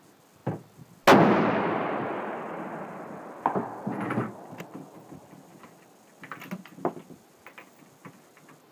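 A single rifle shot from a .338 Remington Ultra Magnum, a sharp loud report about a second in that rolls away in a long echo over about two seconds. Smaller clicks and knocks follow.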